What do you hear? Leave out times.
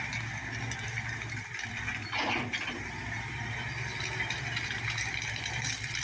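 Shantui SD16 crawler bulldozer's diesel engine running steadily under load as it pushes through brush, with the odd sharp crack of breaking wood.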